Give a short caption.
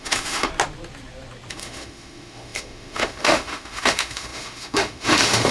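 Plastic wrap crinkling and tearing and cardboard rustling as sealed trading-card hobby boxes are opened and their foil packs pulled out, in several separate bursts of handling.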